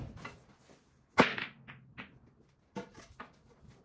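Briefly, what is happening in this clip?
Pool balls clacking.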